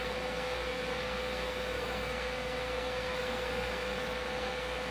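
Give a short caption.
Ultrasound cavitation handpiece of a Zemits body-contouring machine running as it is glided over oiled skin, giving off a steady, single-pitched hum over a faint hiss.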